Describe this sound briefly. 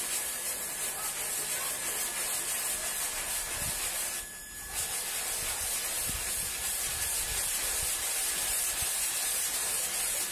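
Stiff hand brush scrubbing a soapy, wet rug pile: a steady wet scratching.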